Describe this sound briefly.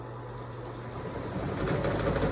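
FRIFER twin-tub washer's motor starting up and running.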